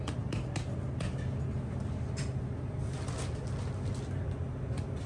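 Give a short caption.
Hands pressing and slapping a slab of brioche dough with butter folded in, on a stone countertop.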